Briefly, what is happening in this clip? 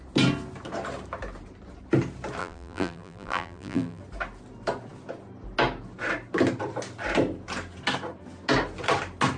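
Plastic toiletry bottles, jars and tubes clicking and clattering as they are picked out of a drawer and set down on a bathroom sink counter, in quick, irregular knocks.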